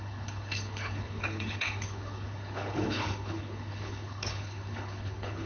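Knife and fork clinking and scraping on a ceramic plate while cutting crispy chicken pakoras, with scattered light clicks and one sharp clink about one and a half seconds in.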